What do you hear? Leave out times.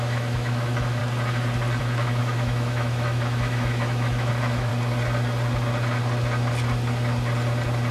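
South Bend Heavy 10 metal lathe running steadily at its slowest spindle speed, a constant low motor hum.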